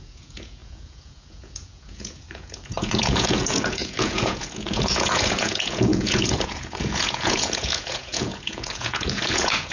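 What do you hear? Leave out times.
Hands squishing and stretching a large glossy slime mixed with glitter, beads and sequins: wet, sticky squelching with dense crackling clicks.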